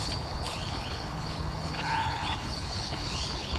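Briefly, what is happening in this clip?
Outdoor ambience: small birds chirping again and again over a steady low rumble, with a few sharp clicks.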